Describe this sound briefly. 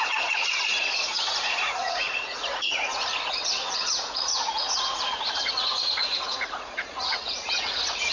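Birds chirping and calling throughout.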